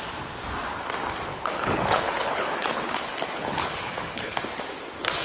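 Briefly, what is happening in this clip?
Ice skates scraping and carving on the ice, with the hockey stick tapping the puck in many quick knocks. Louder scrapes come in a few swells where the skater turns or stops.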